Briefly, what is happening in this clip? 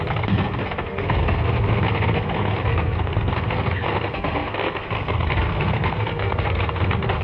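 Fireworks going off in a dense, continuous crackle over a low rumble.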